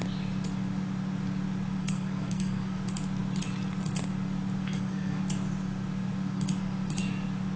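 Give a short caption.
Computer mouse clicking, a dozen or so short, irregularly spaced clicks, over a steady low electrical hum.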